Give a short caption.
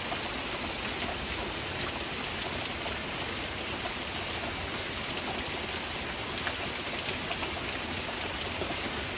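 Heavy rain falling steadily: a dense, even hiss with a fine patter of individual drops.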